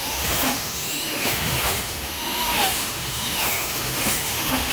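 Wing slot cars racing on a banked multi-lane track: the whine of their electric motors rises and falls as a pack of cars sweeps past, about once a second, over a steady rushing noise.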